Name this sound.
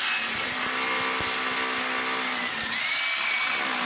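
hammer drill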